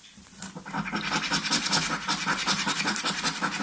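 Scratchcard being scratched off by hand in rapid, repeated scraping strokes, starting about half a second in.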